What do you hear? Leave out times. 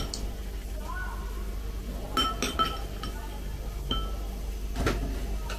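Metal spoon clinking against glassware while scooping soaked dried apricots from a glass bowl.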